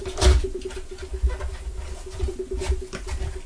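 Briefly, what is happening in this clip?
Cardboard trading-card blaster box and cards being handled and opened by gloved hands: scraping and rustling of cardboard, with several sharp knocks on the table.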